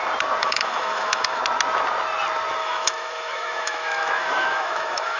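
Scattered sharp clicks and taps from hands-on work around a timber beam, with a quick cluster about half a second in and two more near the end, over a faint steady outdoor background.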